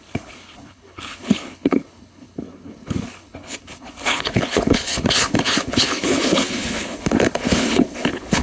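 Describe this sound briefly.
Cardboard scraping and crackling with many small sharp clicks as a cat moves against the inside of a box.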